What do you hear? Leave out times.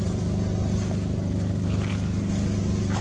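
A steady low engine drone made of several even tones, like a motor idling.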